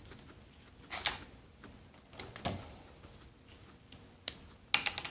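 Guinea pig biting and chewing leafy lettuce: short crisp crunches, a cluster about a second in, another near the middle, and a quick run of several near the end.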